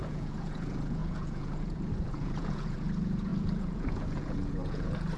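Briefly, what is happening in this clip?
Twin 70 hp outboard motors running steadily at low speed, a low drone, with wind and water noise around it.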